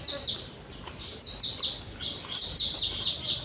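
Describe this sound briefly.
A bird chirping.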